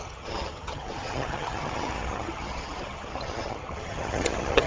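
Surf washing on the beach with wind buffeting the microphone, and a few light clicks near the end.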